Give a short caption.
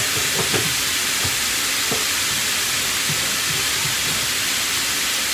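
Ground beef sizzling steadily in a frying pan, with a handful of short clicks through it.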